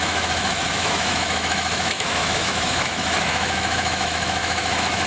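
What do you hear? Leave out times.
Heavy diesel engines of a Komatsu PC200 hydraulic excavator and a SANY rotary drilling rig running, a steady low drone.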